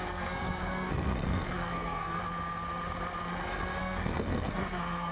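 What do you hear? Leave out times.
Rotax Mini Max two-stroke kart engine heard onboard at racing speed.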